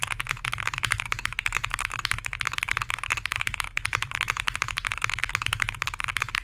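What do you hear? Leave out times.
Fast typing on a custom Mr. Suit winkeyless tenkeyless mechanical keyboard with lubed and filmed Alpaca linear switches on a POM plate, gasket-mounted with PE and plate foam: a dense, continuous clatter of key strokes.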